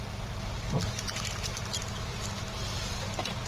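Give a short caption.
Small sharp clicks and taps from handling.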